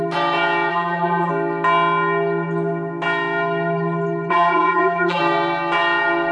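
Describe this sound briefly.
Church bells pealing.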